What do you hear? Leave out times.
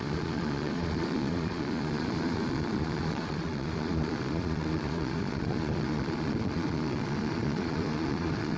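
Diesel engine of a JCB tracked excavator running steadily close by.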